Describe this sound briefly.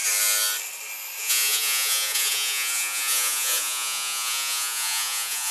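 Cordless angle grinder running, its motor whine steady under the hiss of the disc grinding a rusted steel body panel.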